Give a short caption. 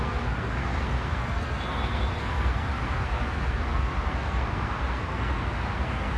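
Steady low rumble of a distant Falcon 9 rocket launch, with no breaks or sudden changes.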